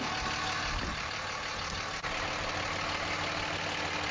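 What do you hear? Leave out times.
Dodge Ram 2500's 5.9-litre Cummins inline-six diesel engine idling steadily.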